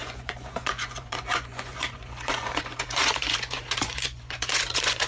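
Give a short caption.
A Vinylmation blind box being torn open by hand and its packaging crinkled.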